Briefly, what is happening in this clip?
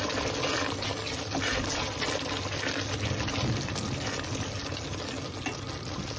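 Thick tomato and herb sauce bubbling as it cooks down in a steel pot.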